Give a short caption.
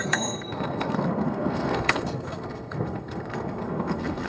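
Superpedestrian electric scooter riding along a paved path: wind buffets the microphone and the wheels rumble and rattle over the surface.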